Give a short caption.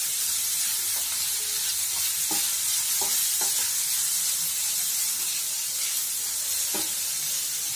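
Chopped tomato, onion, grated carrot and peas sizzling in a frying pan on low flame as a spatula stirs them: a steady frying hiss with a few light knocks of the spatula against the pan.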